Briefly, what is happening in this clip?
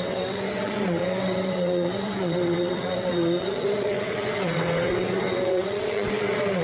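Eureka AirSpeed bagless upright vacuum cleaner running on carpet.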